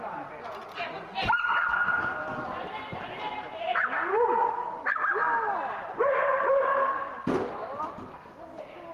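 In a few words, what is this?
dog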